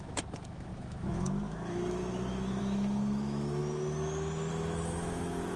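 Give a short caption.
Turbocharged Toyota 1HZ inline-six diesel in a Landcruiser 105, heard from inside the cab, accelerating under load.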